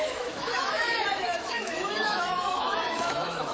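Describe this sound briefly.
A classroom full of students chatting over one another: a steady babble of overlapping voices.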